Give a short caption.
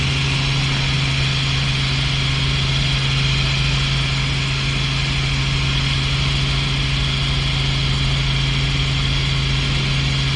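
Helicopter in cruising flight heard from inside the cabin: the loud, steady drone of its engine and rotor, with a deep constant hum over a rumble and a rushing hiss.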